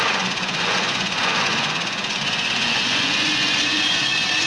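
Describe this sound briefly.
City street traffic: car and truck engines running in a steady din, with a low engine note that holds and shifts slightly in pitch.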